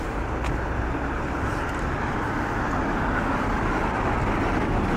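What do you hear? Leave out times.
A car driving past on the road beside the pavement.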